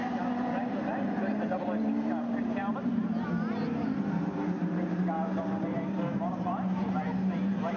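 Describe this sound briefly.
Dwarf race cars running laps on a dirt speedway, several engines working hard with their pitch rising and falling as the cars go around.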